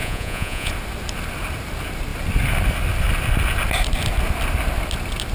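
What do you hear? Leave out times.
Bicycle rolling along a street, heard through a handlebar-mounted GoPro: a steady low rumble of tyres and wind.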